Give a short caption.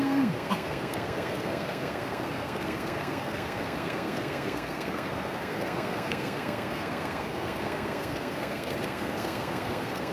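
Shallow river rushing steadily over rocks.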